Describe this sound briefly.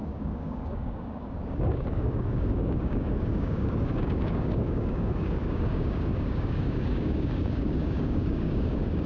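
Steady rush of a car driving on a wet road, tyre and wind noise.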